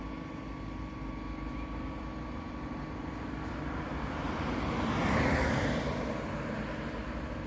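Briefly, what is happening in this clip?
Road traffic.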